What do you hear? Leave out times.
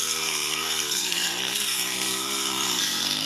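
Backpack brush cutter's small petrol engine running at high revs.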